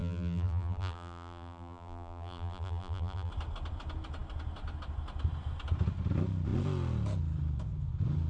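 2006 Ducati Monster 620's air-cooled L-twin engine running at low speed in traffic, its revs rising at the start and again about six to seven seconds in.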